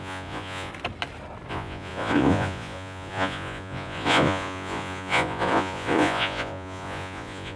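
A few strokes of a wire cable survival saw through a dead tree limb, then two loud sharp cracks about two and four seconds in as the nearly cut-through limb breaks, the second the loudest, followed by a cluster of smaller snaps and knocks.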